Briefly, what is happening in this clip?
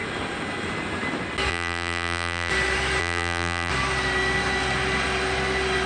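Case IH Maxxum 140 tractor's diesel engine running steadily under load while pulling a drag harrow through tilled soil.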